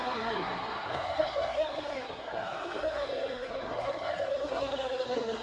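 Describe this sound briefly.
Basketball game in a large gym: a ball bouncing on the hardwood court amid players and spectators shouting.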